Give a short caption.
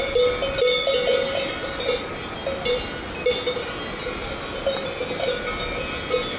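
Cowbells clanking irregularly, many uneven ringing strikes.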